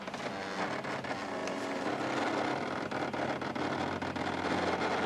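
Brother Intellifax 620 thermal fax machine printing a received page: its stepper motor advances the thermal paper one line at a time under the printhead, a steady fast ticking buzz.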